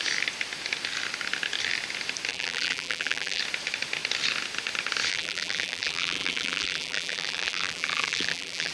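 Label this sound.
footsteps in snow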